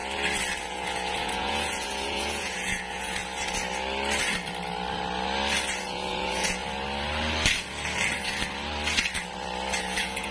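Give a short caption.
Backpack petrol brush cutter running under load, its engine pitch wavering up and down as the metal blade cuts through dry grass and weeds, with a few sharp knocks along the way.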